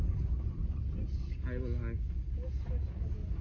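Steady low road and engine rumble inside the cabin of a moving car, with a brief voice about halfway through.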